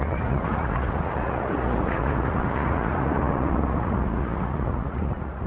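Steady rushing noise of wind buffeting a GoPro's microphone, mixed with the wash of surf on the beach.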